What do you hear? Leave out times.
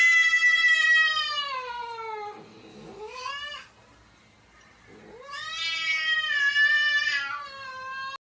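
A cat yowling in long, drawn-out wails.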